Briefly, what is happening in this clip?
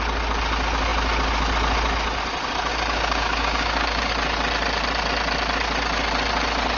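Hino J08E turbocharged straight-six diesel engine idling steadily.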